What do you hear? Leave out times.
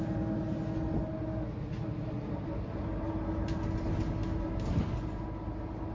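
2011 Mercedes-Benz O530 Citaro Facelift city bus heard from inside the passenger cabin while under way: the diesel engine runs steadily, its note stepping lower and rising again several times, with scattered small clicks and rattles.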